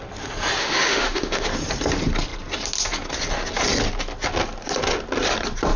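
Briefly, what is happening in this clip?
Cardboard mailer boxes being folded shut and handled on a desk, with paper rustling and light irregular knocks and taps.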